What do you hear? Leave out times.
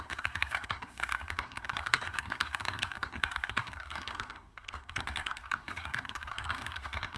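NuPhy Air60 low-profile mechanical keyboard with tactile brown switches being typed on. A few scattered key clicks come first.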